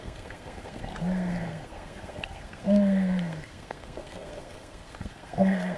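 Muffled human voice heard underwater: three short hummed calls, each sliding down in pitch, with a faint water hiss between them.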